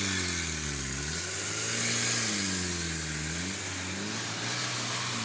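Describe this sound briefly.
Engine of a loaded Daihatsu Delta lorry stuck in mud, running steadily.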